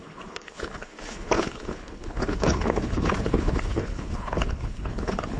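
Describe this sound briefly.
Mountain bike riding over a rough trail: a continuous clatter of tyres on stones and the bike rattling, with wind on the microphone.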